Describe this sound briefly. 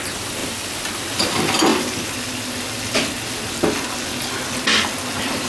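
Starch-coated tofu cubes sizzling steadily in a nonstick frying pan, with several sharp clicks as chopsticks turn the cubes against the pan.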